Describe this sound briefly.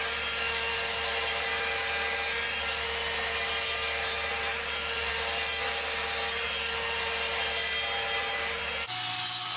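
Electric die grinder with a coarse burr whining steadily as it carves wood.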